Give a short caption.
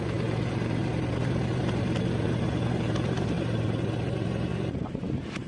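Car engine running at low speed, a steady low hum, with a couple of faint clicks over it.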